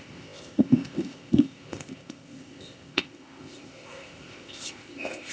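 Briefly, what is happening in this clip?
A large white shale slab being handled and set down on a concrete floor, with a knife laid on it.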